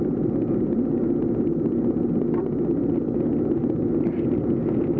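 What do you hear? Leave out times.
A motor running with a steady, unbroken low drone.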